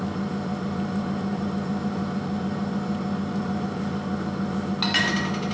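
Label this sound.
cookware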